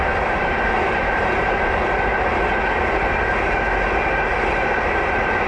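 Frecciarossa high-speed electric train passing close by at speed: a loud, steady rush of wheel and air noise with a faint high steady tone running through it.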